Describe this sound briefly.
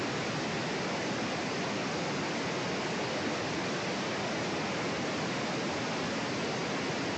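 Large angle grinder with a 9-inch grinding disc cutting through an Accrington brick, slicing it into thin slabs: a steady, unbroken grinding noise.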